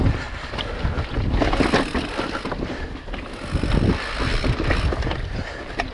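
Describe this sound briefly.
A mountain bike rolling fast down a dirt singletrack: tyre rumble and wind buffeting the microphone, with frequent knocks and rattles from the bike over bumps and roots.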